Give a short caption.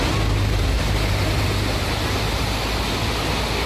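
Steady rush of a fast mountain river over rocks, with a low rumble underneath.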